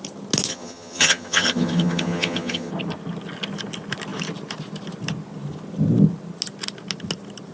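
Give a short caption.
Plastic module halves of a Clementoni SlitherBot robot snake kit being pressed and snapped together by hand, giving scattered light clicks and taps.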